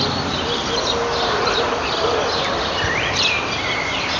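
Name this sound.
outdoor ambience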